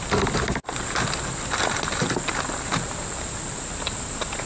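A steady high insect drone, crickets, runs throughout, with scattered rustles and small clicks from handling line, bait and undergrowth. The rustles are loudest in the first second.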